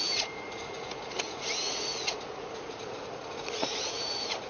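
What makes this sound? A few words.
power drill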